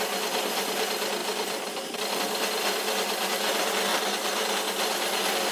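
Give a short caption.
Metal lathe running and turning down the steel end of a tractor-trolley axle tube.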